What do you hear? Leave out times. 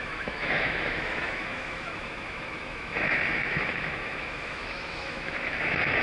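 Vanquish VS4-10 RC rock crawler driving.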